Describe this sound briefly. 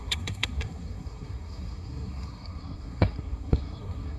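Outdoor ambience of insects buzzing steadily at a high pitch over a low rumble, broken by a few sharp clicks.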